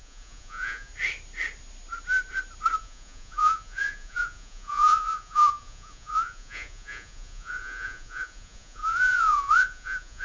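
A person whistling a tune in short separate notes, with one longer note near the end that dips and rises in pitch.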